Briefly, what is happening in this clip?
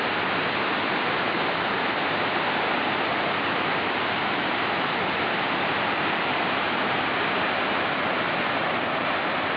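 Steady rush of water pouring over artificial rock cascades into pools.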